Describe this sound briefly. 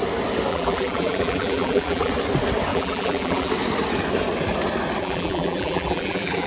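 Steady engine-like drone with a faint constant hum.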